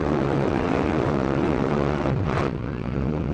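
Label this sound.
wind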